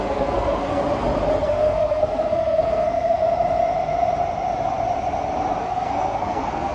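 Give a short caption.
C151A metro train running between stations: the steady rumble of the wheels on the track.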